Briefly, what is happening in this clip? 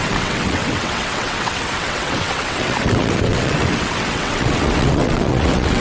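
Thunderstorm: steady rain falling.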